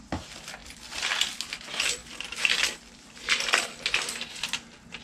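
A cellophane-wrapped pack of model ship kit parts being lifted and handled: the plastic crinkles in irregular bursts, with small parts clicking and rattling in their plastic tray.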